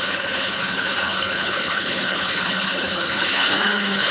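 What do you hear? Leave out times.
John Deere tractor running steadily under load while driving a side-mounted disc mower through grass, the engine drone and mower whine growing louder as it comes closer.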